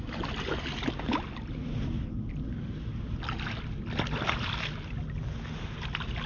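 Steady low rumble of wind on the microphone, with short bursts of rustling and handling noise as the camera moves against clothing.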